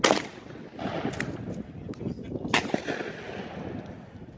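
Shotgun fired twice, about two and a half seconds apart, each shot trailing off in a fading echo, with a fainter bang between them.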